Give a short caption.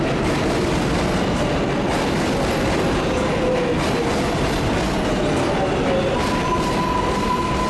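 R188 subway train running on the track with a steady rumble and clatter of wheels.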